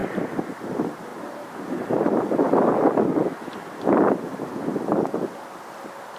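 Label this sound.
wind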